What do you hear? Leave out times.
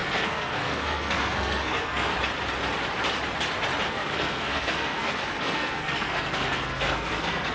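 Heavy rain pouring down, a steady hiss.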